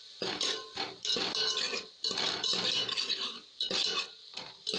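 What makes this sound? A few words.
ladle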